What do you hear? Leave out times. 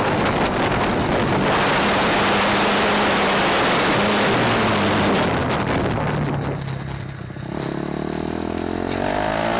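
KTM Duke single-cylinder motorcycle engine on a track lap, with heavy wind rush.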